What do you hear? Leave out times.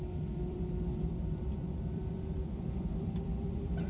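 Airbus A320 jet engines heard from inside the cabin while taxiing: a steady hum over a low rumble.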